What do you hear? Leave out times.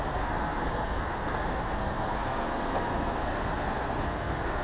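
Steady, even rush of the Clackamas River running high and fast at flood stage.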